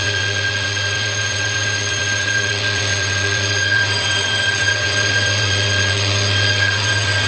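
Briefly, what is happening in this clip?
Table saw running with its blade spinning freely, a steady hum with a constant high whine and no cut being made. Wood is rubbed and slid on the sled as pieces are set in place.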